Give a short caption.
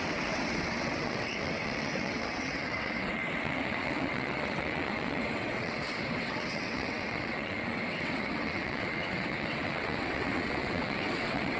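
Freight train of autorack cars rolling past close by: a loud, steady noise of steel wheels running on the rails that goes on unbroken.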